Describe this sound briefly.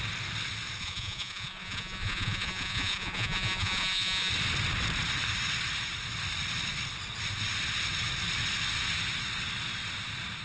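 Wind rushing over a helmet camera's microphone during a descent under an open parachute.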